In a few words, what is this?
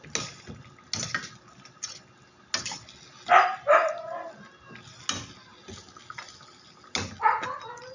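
ladle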